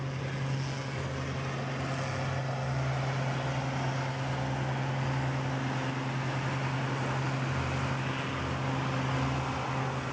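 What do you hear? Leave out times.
Fendt Favorit 612 LSA tractor's six-cylinder diesel engine running hard under full load as it drags a tractor-pull sled, holding a steady note.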